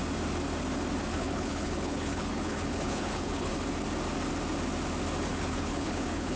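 Sightseeing boat's engine running with a steady low drone, under a rush of wind and water along the hull.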